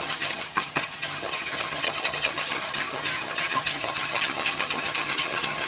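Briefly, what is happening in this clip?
Popcorn kernels sizzling and crackling in hot oil and chocolate syrup in a nonstick pot, before any kernels have started to pop.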